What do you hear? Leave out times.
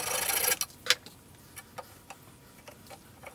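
A mesh-bladed saw rasp shaping a wooden axe handle clamped in a vise: runs of quick scraping strokes.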